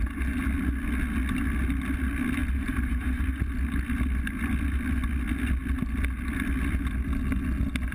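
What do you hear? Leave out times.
Steady wind rush and low rumble on the camera of a mountain bike rolling over a gravel forest track, with tyre noise and small clicks and rattles from the bike.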